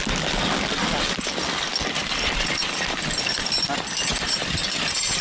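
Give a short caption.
Steel spring-tooth harrow drawn by a horse, its tines dragging and scraping through loose, stony soil.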